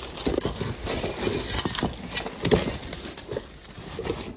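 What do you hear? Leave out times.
Gloved hands rummaging through cardboard boxes and plastic bags: crinkling plastic, scraping cardboard and irregular knocks.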